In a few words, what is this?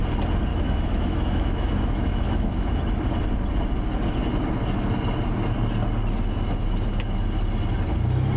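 car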